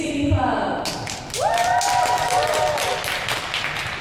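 Spectators clapping, starting about a second in, with one drawn-out vocal cheer over the clapping.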